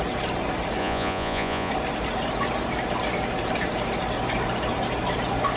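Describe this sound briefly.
Fish aquarium's circulating water: a steady trickle with small drips, over a constant low hum.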